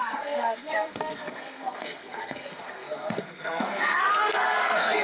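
A futsal ball kicked twice on an outdoor court, sharp thuds about a second in and again just past three seconds, over background chatter. From about four seconds in, loud shouting voices rise as a shot goes toward goal.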